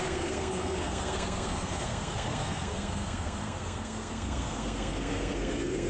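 Heavy diesel trucks passing close by: a container tractor-trailer and then a box truck, their engines and tyres making a steady rumble.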